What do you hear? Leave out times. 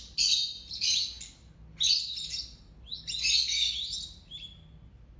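A pair of lutino peach-faced lovebirds giving shrill, high-pitched chirping calls in quick runs of short notes, broken by brief pauses, throughout.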